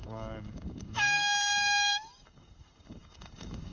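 One loud, steady-pitched air horn blast about a second long, its pitch sagging slightly as it cuts off. It sounds during the count of seconds to a sailing race start, over wind noise on the microphone.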